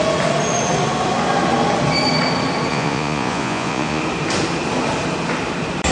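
Seoul Subway Line 9 train pulling out of the platform behind platform screen doors, its electric motors whining upward in pitch as it gathers speed over a steady rumble and hiss. The sound breaks off abruptly near the end.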